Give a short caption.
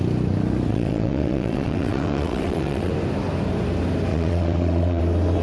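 Busy street traffic: a steady stream of motor scooters and cars passing close by, their engines and tyres running together.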